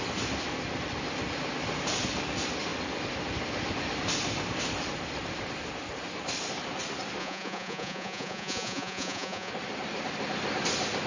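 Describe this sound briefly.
Servo-fed coil cut-to-length machine with a pneumatic cutter running, with a steady hiss and clatter of machinery as the sheet is fed through.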